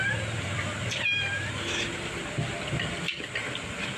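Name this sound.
cat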